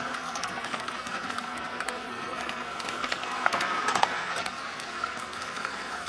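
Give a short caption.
Garden-railway model train running on its track, heard from a camera riding on one of its wagons: a steady rattle of wheels over the rails with a steady whine, and a few brief louder clatters.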